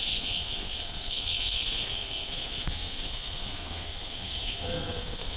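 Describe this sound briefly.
Night chorus of crickets and other insects.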